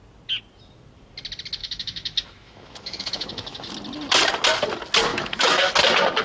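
Japanese swords clashing in a fast exchange: a run of loud, sharp, irregular strikes that begins about four seconds in. Earlier come a brief chirp and two rapid, even trills of ticks, like a bird.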